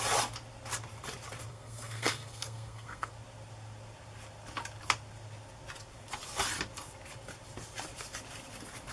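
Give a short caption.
Hands working cardstock on a sliding paper trimmer: scattered clicks, taps and paper rustles.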